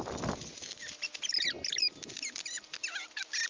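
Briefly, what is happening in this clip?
Bubble wrap twisted and squeezed by hand: irregular sharp pops of bursting bubbles mixed with high squeaks of the plastic rubbing on itself.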